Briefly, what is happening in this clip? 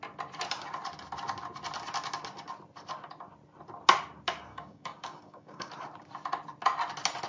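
Light, irregular clicking and tapping of small metal tools being handled: a hex key and a stop collar being set on a drill bit.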